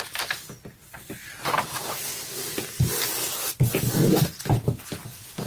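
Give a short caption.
Paper and plastic release film crinkling, crackling and peeling as a diamond painting canvas is handled and its sticky protective cover is pulled back, in irregular rustles and sharp crackles.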